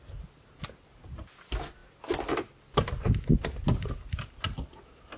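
Irregular knocks, clicks and low thuds of someone moving about and handling things in a small cabin, several close together in the second half.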